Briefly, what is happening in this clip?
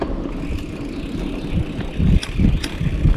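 Mountain bike riding over a bumpy dirt trail: tyres rumbling on the ground, with irregular thumps and rattles as it hits bumps.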